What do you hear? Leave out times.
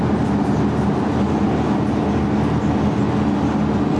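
Scania N113DRB double-decker bus's diesel engine running steadily under way, a continuous low drone with road noise, heard from inside the bus.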